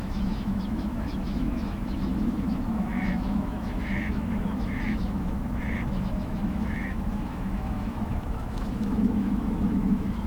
Tineretului Park, București, Romania - Runners and Birds in Tineretului Park
A stroll through Tineretului Park in the early evening of January 21st, 2019: nature sounds combined with traffic hum in the background, police & ambulance sirens, close footsteps and voices of passerby. Using a SuperLux S502 ORTF Stereo Mic plugged into Zoom F8.